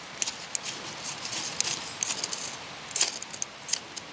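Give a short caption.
Dry sticks and kindling snapping and crackling in irregular small sharps clicks.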